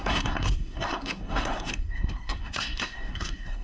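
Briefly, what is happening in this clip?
Old wooden box being pried and broken apart by hand with a stick: a quick, irregular series of sharp wooden knocks and cracks as boards split and come loose.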